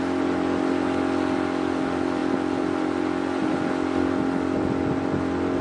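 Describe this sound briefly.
Small fishing boat's motor running steadily at cruising speed, a constant hum over a steady rush of wind and water.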